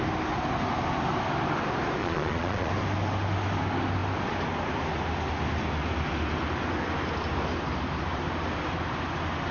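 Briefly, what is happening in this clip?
Hitachi Zaxis 500LC excavator's diesel engine and hydraulics running under load through a dig, swing and dump into a dump truck, a loud steady din whose engine note shifts as the load changes.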